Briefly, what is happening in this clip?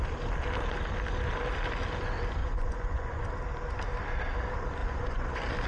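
Bicycle riding along a trail: steady tyre rumble and wind buffeting the microphone.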